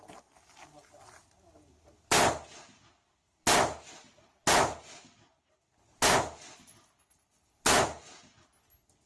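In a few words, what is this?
rifle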